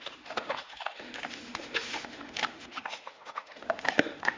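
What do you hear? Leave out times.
A Doberman chewing a frozen meaty pork bone: irregular crunching, cracking and gnawing as teeth work on frozen meat and bone.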